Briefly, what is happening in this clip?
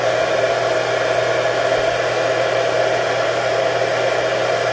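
A small electric appliance running steadily, a continuous whirring hiss with a steady hum under it.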